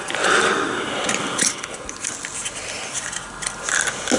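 A yellow plastic Kinder Surprise toy capsule being bitten and pried open, giving faint scrapes and sharp little clicks, with a few clicks close together near the end.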